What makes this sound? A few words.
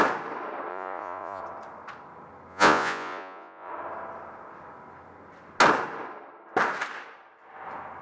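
pistol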